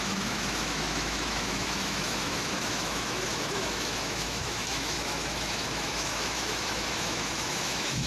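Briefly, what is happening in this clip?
Heavy rain falling steadily.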